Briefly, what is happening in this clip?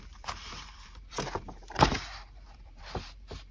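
Paper and card handled by hand, with a run of short rustling, crinkling and tearing sounds and small taps.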